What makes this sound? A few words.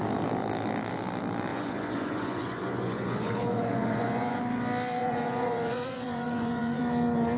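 motorcycle engine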